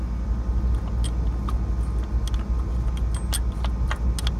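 Scattered light clicks and taps of metal on metal as a diesel fuel injector and its hold-down bracket are wiggled by hand in the cylinder head of an International DT466, with the injector not yet seated. A steady low hum runs underneath.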